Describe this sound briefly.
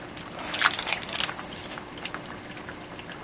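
An algae scrubber being handled into an aquarium.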